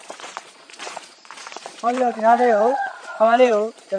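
Footsteps with scattered clicks and rustles over ground littered with dry bamboo and debris. From about halfway in, a man's voice takes over and is the loudest sound.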